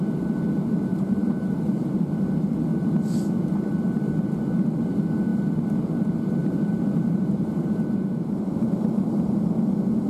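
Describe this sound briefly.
Cabin noise of a Boeing 737-800 on its takeoff roll: the CFM56 turbofans running at takeoff thrust over a steady deep rumble.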